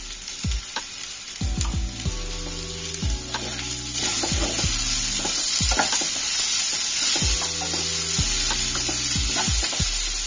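A wooden spatula stirs vegetables in a hot non-stick kadai over light frying sizzle, mixing the just-added spices in. The spatula scrapes and knocks against the pan every so often, and the sizzle grows louder about four seconds in.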